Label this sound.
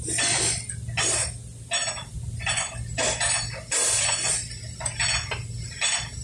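hand tools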